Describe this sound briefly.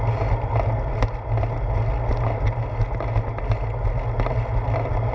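Bicycle riding along a concrete sidewalk: steady, loud rumble of the tyres rolling over the pavement, with many small knocks and rattles as it goes.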